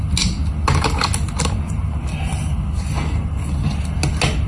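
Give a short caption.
Scattered light plastic clicks and clacks from a white C7 plug adaptor and an Omega 200 charger being handled, fitted together and pushed into a power-strip socket.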